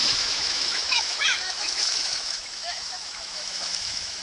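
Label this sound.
water splashing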